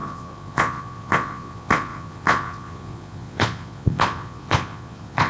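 Finger snaps, about ten sharp snaps coming roughly every half second, as a test of hearing in an ear said to have been deaf for 36 years. A faint ringing tone lingers after the first few snaps.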